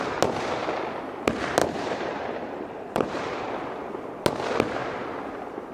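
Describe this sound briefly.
Röder Feuerwerk 'Crossette Bunt' crossette firework battery firing.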